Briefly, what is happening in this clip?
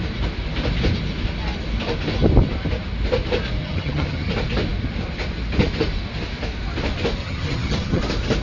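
Passenger train running along the track, heard from inside a carriage at an open window: a steady low rumble with frequent irregular rattles and clacks of the carriage and wheels.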